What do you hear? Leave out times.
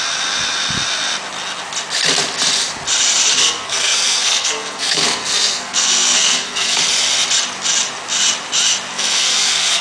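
LEGO Mindstorms NXT Rubik's cube solving robot at work: its motors and plastic mechanism grinding in short starts and stops.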